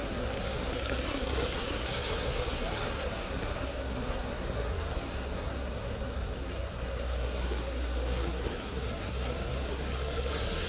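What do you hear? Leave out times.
Triumph Street Scrambler 900's parallel-twin engine through a Zard aftermarket exhaust, running hard on the open road, its pitch rising and falling as the throttle is rolled on and off.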